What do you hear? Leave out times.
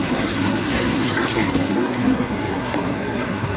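Coconut milk pouring steadily from a container into a bowl of flour, with a hand squishing and mixing the wet flour into batter.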